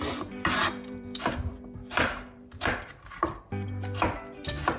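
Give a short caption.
Chef's knife dicing carrot on a plastic cutting board.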